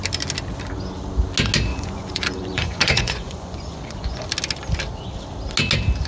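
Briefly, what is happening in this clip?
Click-type torque wrench tightening car wheel lug nuts to 76 foot-pounds.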